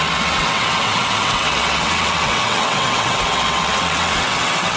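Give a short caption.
Cuisinart food processor running steadily with a steady whine, its blade chopping peeled garlic into small bits.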